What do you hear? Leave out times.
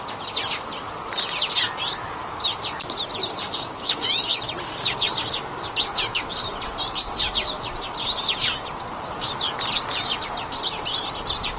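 Twite singing: quick phrases of fast, twittering chirps, one after another, over a steady background hiss.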